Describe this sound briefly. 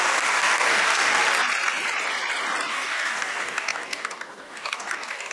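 Audience applauding in a large concert hall.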